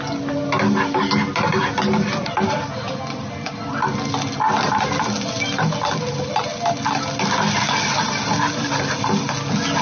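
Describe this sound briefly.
Sliced onion and aromatics sizzling in hot oil in a pot, stirred with a wooden spatula that scrapes and taps against the pot.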